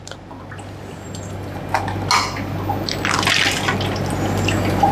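Water dripping and splashing off vacuum-sealed plastic bags of poached plums as they are lifted out of an ice-water bath with metal tongs, with a few sharp clicks about two seconds in and a crackly rustle of the plastic bag about halfway through.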